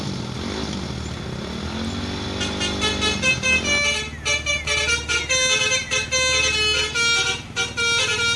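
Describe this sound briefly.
A toy RC pickup's sound module playing a multi-tone telolet horn tune in two long passages, over a steady low engine hum. Between the passages the electric drive motor whines up and down as the truck moves.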